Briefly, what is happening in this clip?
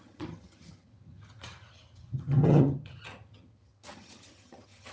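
A room door opened by its handle with a few clicks.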